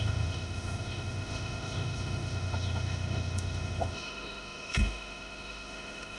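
Outdoor ambience with faint bird chirps and a low hum that stops about three and a half seconds in, then a single sharp knock about a second later.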